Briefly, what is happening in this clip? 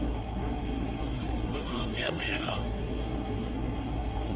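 Steady road and engine noise inside a car cabin at highway speed, with a man's voice talking over it.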